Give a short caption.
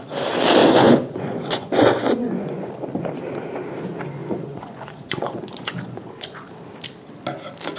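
Close-miked eating of instant noodles.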